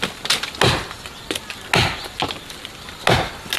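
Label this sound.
chopping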